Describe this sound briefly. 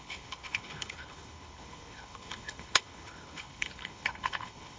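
Scattered small metal clicks and scrapes of a wire spring trap on a wooden base being handled and set in grass.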